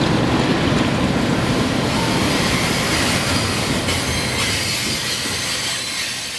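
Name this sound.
train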